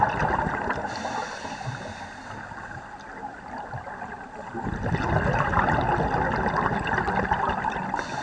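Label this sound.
scuba regulator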